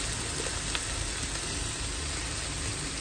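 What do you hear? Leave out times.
Mustard seeds, curry leaves and dried red chillies sizzling steadily in hot coconut oil in a pan: a tempering for sambar.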